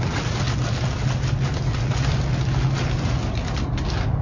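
Rustling and crinkling of shopping bags and wrapping as purchases are pulled out, a steady crackly rustle that briefly eases off near the end.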